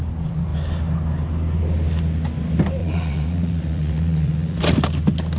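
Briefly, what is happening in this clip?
Steady low rumble.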